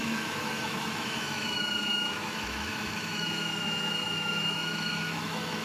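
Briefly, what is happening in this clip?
Mega Star 800 W electric meat grinder running under load as it grinds vegetables: a steady motor hum with a high whine that wavers slightly in pitch.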